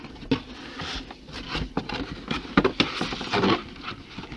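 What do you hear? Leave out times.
Cardboard doll box being handled and turned on a tabletop: a run of irregular scrapes, taps and knocks.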